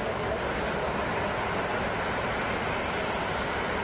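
De Havilland Dash-8 twin turboprop, Pratt & Whitney Canada PW100-series engines and propellers running as the airliner rolls along the runway. A loud, steady engine and propeller noise.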